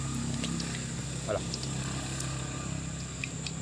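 A small engine running steadily with a low hum, and one brief louder sound about one and a half seconds in.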